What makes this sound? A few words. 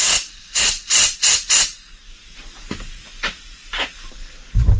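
air blow gun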